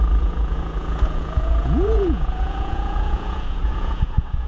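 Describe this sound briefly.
Go-kart driving fast around an indoor track, heard from on board: a heavy rumble and rattle, with a faint whine that climbs slowly as the kart picks up speed.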